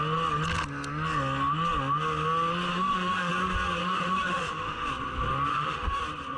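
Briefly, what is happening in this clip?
Two-stroke engine of a 1979 Arctic Cat Jag 3000 snowmobile racing at high revs, its pitch rising and falling continually as the throttle is worked, with brief dips in revs now and then.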